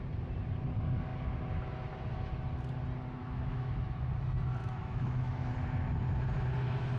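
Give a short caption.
EMD diesel locomotive, a two-stroke 16-cylinder EMD 710 engine, running under power with a steady low drone that grows louder as the train approaches.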